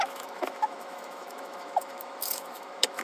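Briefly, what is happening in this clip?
Close-miked eating: wet chewing, lip smacks and tongue clicks in short, irregular bursts while she eats from a metal spoon. A faint steady hum sits underneath.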